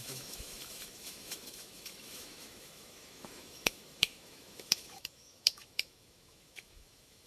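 Light rustling in dry grass and undergrowth, then a run of sharp snaps and clicks about halfway through, like dry twigs and stems breaking.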